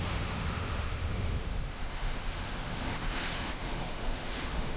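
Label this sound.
aircraft engine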